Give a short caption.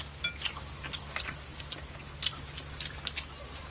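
Eating sounds: irregular small clicks and taps of chopsticks against ceramic bowls and chewing of noodles and fried chicken, over a steady low hum.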